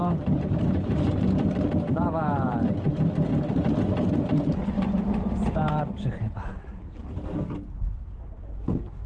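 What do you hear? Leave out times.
Electric turnip chopper running with a steady hum as the last turnip scraps are pushed through its blades.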